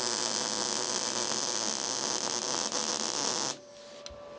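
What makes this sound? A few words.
welder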